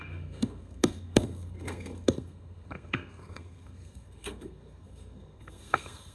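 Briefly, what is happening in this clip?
Heavy paving blocks knocking and clacking as they are lifted out of a steel wheelbarrow and set down on one another: about eight sharp, irregular knocks.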